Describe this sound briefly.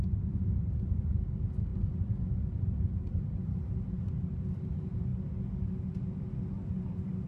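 Jet airliner cabin noise during taxi: a steady low rumble of the engines at low thrust, with a faint steady hum above it and a few light ticks.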